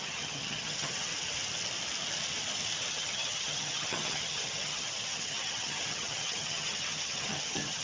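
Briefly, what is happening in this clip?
Squid in soy sauce sizzling and simmering in a wok: a steady sizzling hiss.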